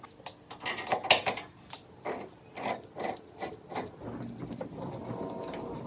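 Cast-iron vise parts being handled and fitted together: a string of sharp metallic clicks and knocks, then a steady rubbing as the parts slide against each other over the last second or so.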